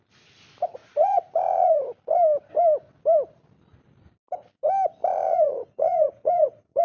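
Spotted dove (tekukur) cooing two phrases. Each opens with a short note and a coo, swells into one long coo, then ends in three short 'kuk' notes, the 'kuk 3' call type.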